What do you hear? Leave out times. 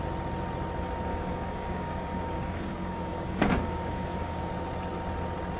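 John Deere 2038R compact tractor's diesel engine running under hydraulic load as its backhoe digs a muddy ditch, with a steady whine over the engine.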